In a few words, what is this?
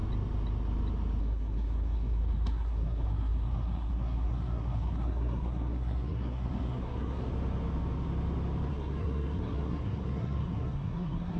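truck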